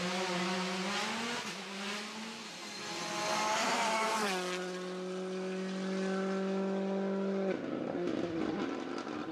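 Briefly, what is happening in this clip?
Rally car engines at full throttle, the engine note climbing through each gear with quick breaks at the upshifts, as a series of cars pass one after another.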